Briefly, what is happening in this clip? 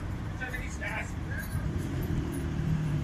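Front-loading commercial washing machine tumbling a wet load in its wash cycle: a steady low drum-and-motor rumble.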